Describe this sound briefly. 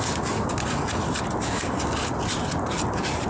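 Strips of corrugated cardboard being rolled by hand into a tight roll: faint, irregular rustling and crackling of the cardboard.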